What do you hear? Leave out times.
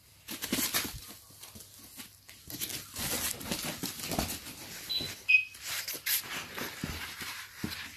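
A Rottweiler puppy and an English bull terrier scuffling over a plush toy on carpet.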